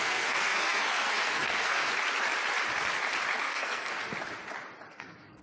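Audience applauding, a steady spread of clapping that dies away about four seconds in to near silence.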